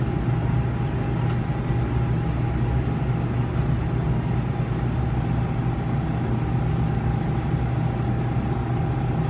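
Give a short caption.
Steady low hum of operating-room equipment running, with a constant whine above it and a few faint ticks.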